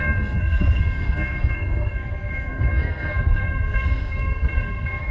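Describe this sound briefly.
Railroad grade crossing bell ringing steadily over a low rumble, the crossing signals warning of an approaching train.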